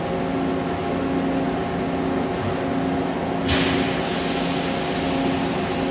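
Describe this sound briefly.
Steady hum of a CNC vertical lathe standing idle under power, holding several steady tones.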